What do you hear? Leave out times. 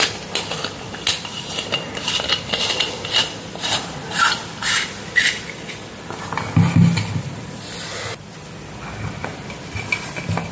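Irregular small clicks, taps and rustles of wires and parts being handled and connected on a workbench, with a couple of louder knocks.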